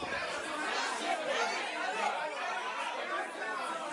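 Several men talking over one another: indistinct group chatter.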